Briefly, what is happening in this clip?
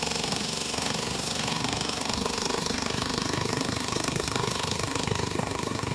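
Pro Tools 50 mm, 1600 W electric demolition hammer breaking up a concrete slab with its chisel bit, running in a continuous rapid hammering.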